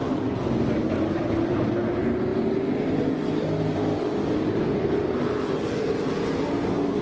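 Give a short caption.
Several Super Pro Truck race engines running together at speed. The engine pitch wavers and overlaps as the trucks pass close by.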